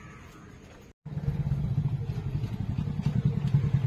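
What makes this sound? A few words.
motorcycle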